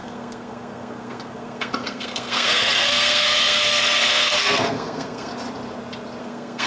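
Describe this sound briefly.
Cordless drill-driver with a Torx T30 bit driving flat-head screws through sidewall brackets into a steel enclosure frame.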